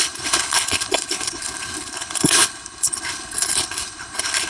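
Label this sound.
click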